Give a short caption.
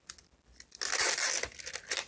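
Plastic bag being opened and handled around a carbon fiber laptop sleeve.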